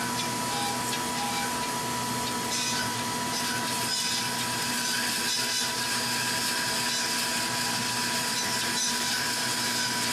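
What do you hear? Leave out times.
Marvel 15A9 automatic horizontal band saw running in its automatic cycle, the blade cutting steadily down through bar stock.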